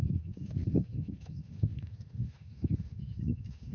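Irregular low rumbling and dull knocks, with small birds chirping overhead and a rapid trill heard twice, early on and again near the end.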